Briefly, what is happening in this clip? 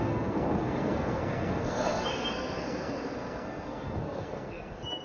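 Jubilee line tube train (1996 stock) running alongside the platform, a loud, dense rumble of wheels and motors that slowly dies away.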